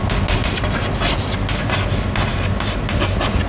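Chalk writing on a blackboard: faint, quick, irregular taps and short strokes of the chalk as letters are formed.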